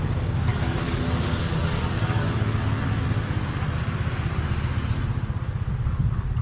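An engine running steadily nearby, a low, even rumble throughout, with a fainter hiss above it that fades out about four and a half seconds in.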